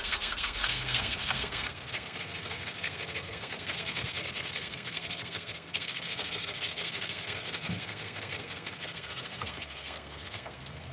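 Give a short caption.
Hand sanding of body filler on a car's steel rear quarter panel with 240-grit paper on a sanding block: a steady rasping of quick back-and-forth strokes with a few short pauses. It is the smoothing stage that takes out the coarser 180-grit scratches before primer.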